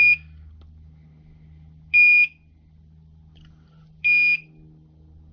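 TOPTES CT-580 portable carbon monoxide detector sounding its alarm: three short high-pitched beeps about two seconds apart, warning of elevated carbon monoxide with the reading in the yellow band below 200.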